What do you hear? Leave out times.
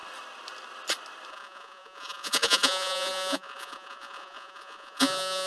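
Cordless reciprocating saw cutting into the rubber of a studded winter tyre, run in four short bursts with pauses between.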